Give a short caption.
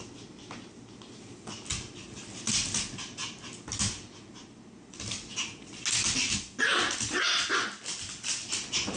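A puppy and an adult dog playing on a hardwood floor: claws click and skitter.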